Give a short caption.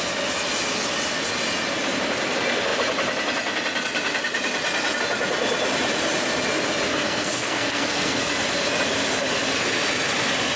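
Double-stack intermodal well cars rolling past, steel wheels clattering rhythmically over the rail joints.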